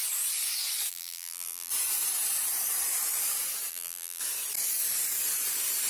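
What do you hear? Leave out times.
Handheld steam cleaner hissing in long, steady jets. Two quieter stretches of fast, regular scrubbing strokes break it up.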